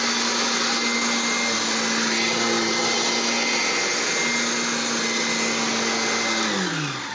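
Kirby G5 upright vacuum's motor running steadily with a loud hum and rush of air. About six and a half seconds in it winds down, its pitch falling as it slows.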